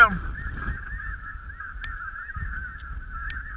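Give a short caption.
A chorus of snow geese calling, many overlapping yelping calls blending into a steady drone.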